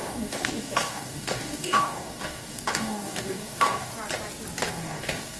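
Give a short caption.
Vienna sausages and sliced garlic sizzling in oil in a frying pan, tossed with two wooden spatulas that scrape and knock against the pan again and again.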